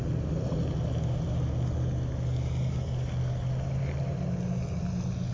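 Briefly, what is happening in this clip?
Fishing reel cranked steadily as a hooked fish is reeled in, a low whirring drone.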